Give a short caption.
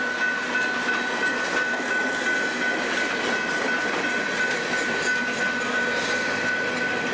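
Freight train cars, tank cars and covered hoppers, rolling past on steel wheels with steady wheel-on-rail noise and some clickety-clack. A steady high-pitched tone runs through the whole pass.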